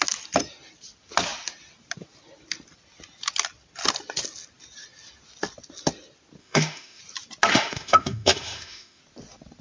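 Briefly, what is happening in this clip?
Husqvarna carpenter axe chopping into a log, splitting off firewood sticks.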